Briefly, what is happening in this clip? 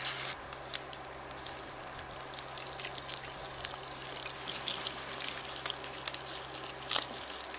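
Pork belly frying in hot oil in a pan: a steady sizzle full of sharp pops and crackles.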